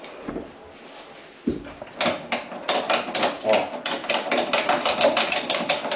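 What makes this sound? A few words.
tree stand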